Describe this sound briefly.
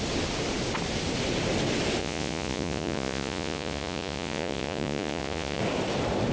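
Ocean surf breaking on the shore, a steady wash that swells as each wave crashes.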